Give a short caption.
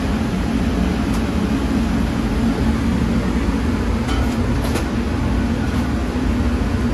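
Chain-driven LCD/LED TV screen splitting machine running with a loud, steady mechanical drone.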